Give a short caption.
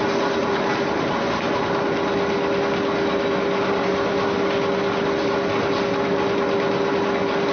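A4 paper rotary cutting machine running steadily.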